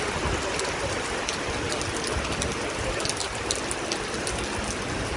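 Steady rain falling, with many small ticks of individual drops landing close by.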